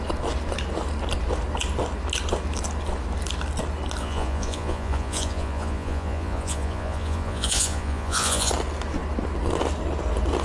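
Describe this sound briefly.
Close-miked crunching of Uncle Chips potato chips.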